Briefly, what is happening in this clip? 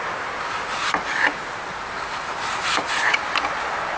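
Kitchen knife slicing an apple into thin slices on a wooden cutting board.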